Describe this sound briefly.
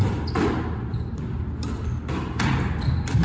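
Squash rally.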